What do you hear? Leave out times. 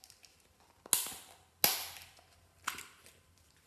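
Small plastic containers being handled and clicked open and shut, with sequins shaken out onto slime: an uneven series of sharp clicks and snaps between short rattling rustles.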